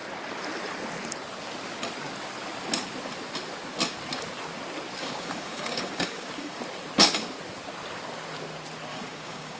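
Steady wash of lake water lapping against a shoreline break wall, with a few sharp knocks and clacks from wooden dock boards being handled, the loudest about seven seconds in.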